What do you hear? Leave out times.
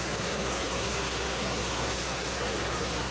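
Portable band sawmill running and cutting a log: its engine and band blade make a steady, loud mechanical noise.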